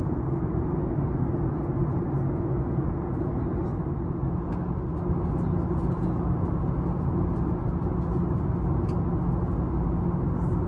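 Steady cabin noise of a Boeing 737-800 in flight, a constant drone of its CFM56 jet engines and airflow with a low, even hum.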